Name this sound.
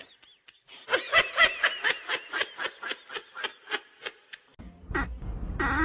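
laughter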